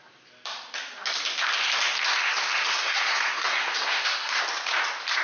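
Audience applauding, a dense patter of many hands clapping that starts about half a second in.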